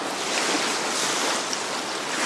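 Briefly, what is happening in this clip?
Surf on a shore.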